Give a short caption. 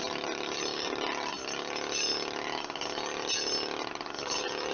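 Backpack brush cutter running, its circular-saw-type blade cutting through tall grass with sharp irregular clicks and ticks as it strikes the stems.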